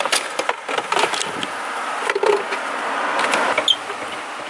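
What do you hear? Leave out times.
Knocks and rustling from handling things in a car trunk as a steel-wheeled spare tire is lifted out.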